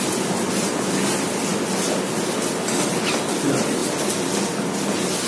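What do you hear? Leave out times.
Indistinct murmur of people's voices in a room, with no clear words.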